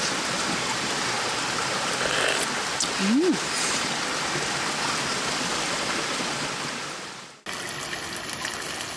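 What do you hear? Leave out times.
Steady rush of a mountain valley stream.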